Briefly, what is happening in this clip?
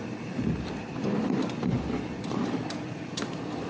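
Carpet-covered cat condo being moved by hand.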